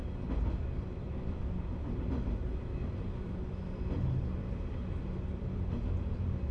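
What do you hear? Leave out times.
Diesel railcar under way: a steady engine drone with wheel-and-rail rumble and occasional sharp clicks from the track.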